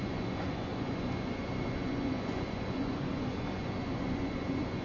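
Steady hum and hiss of the aquarium hall's background noise, even throughout with no distinct event.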